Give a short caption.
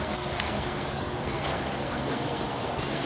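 A solvent-wet rag wiping over a polypropylene kayak paddle blade in faint, soft strokes, against a steady high chirring of insects.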